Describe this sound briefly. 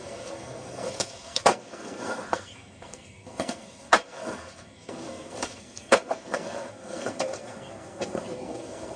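Skateboard wheels rolling on a concrete walk, broken by about eight sharp clacks of the board popping and landing during repeated trick attempts.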